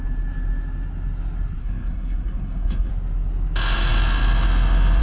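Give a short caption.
Truck engine of a side-tipper road train running steadily.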